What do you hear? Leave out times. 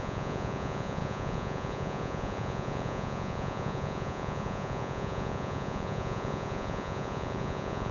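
Steady drone of a semi truck's engine and road noise, heard from inside the cab while driving. A constant low hum with faint steady tones sits under an even rushing noise.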